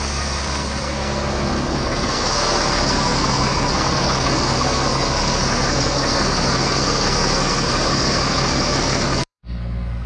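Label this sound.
truck engine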